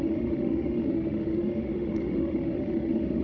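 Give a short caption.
Steady jet airliner cabin noise while taxiing: the engines running at idle give an even hum with a low rumble underneath.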